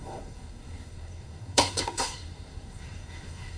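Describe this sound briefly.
Kitchen utensils knocking and clinking on dishes.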